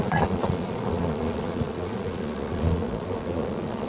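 Low, steady hum of honey bees from an open hive. About a third of a second in comes one short, sharp scrape of a metal hive tool between the wooden frames.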